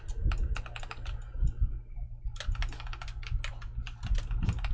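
Computer keyboard keys clicking in quick, irregular runs, with a short pause about two seconds in, over a steady low hum.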